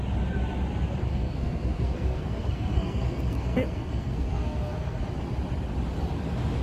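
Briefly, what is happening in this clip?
Steady low rumble of a large ship's engines, with a few faint distant calls above it.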